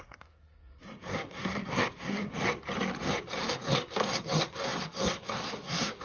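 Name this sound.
handsaw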